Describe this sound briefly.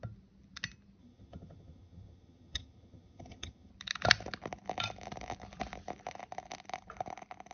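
Handling of a wooden candle lid.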